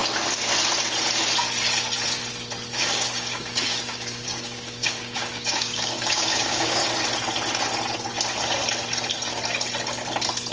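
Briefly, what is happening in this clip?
Engine coolant draining out of an LS V8's partly unbolted thermostat housing, a steady pouring and splashing stream into a catch container that eases slightly as the block empties.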